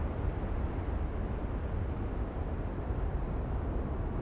台東縣台東市 - The beach at night
Sitting on the beach, The sound of the waves at night, Zoom H6 M/S